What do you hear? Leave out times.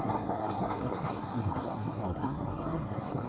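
Double-deck electric commuter trains.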